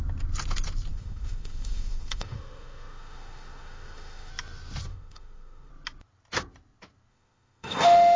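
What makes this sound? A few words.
car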